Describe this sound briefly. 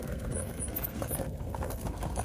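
Mountain bike rolling fast down a dry dirt trail, heard from the handlebar.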